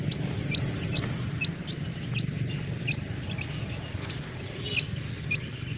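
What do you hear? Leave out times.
Young chicks peeping in many short, high cheeps scattered throughout, over a steady low rumble.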